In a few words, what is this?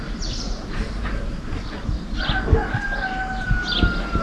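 rooster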